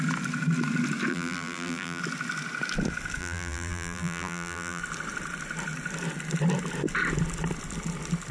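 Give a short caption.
Muffled underwater sound: the faint, steady whine of a distant boat motor drifting slowly in pitch.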